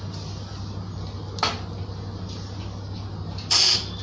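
A short hiss from an aerosol deodorant can near the end, sprayed at a single layer of mask fabric as a stand-in for a sneeze. A single sharp click comes about one and a half seconds in, over a steady low hum.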